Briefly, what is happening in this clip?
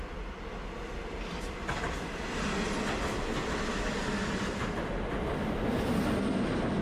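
A train running past on the rails.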